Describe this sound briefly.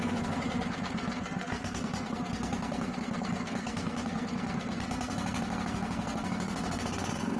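Single-cylinder air-cooled engine of an old Bolens garden tractor running on its own with the air filter off, back to life after sitting over 25 years. Its pace rises and falls slightly, and the owner wonders if it is still getting too much gas.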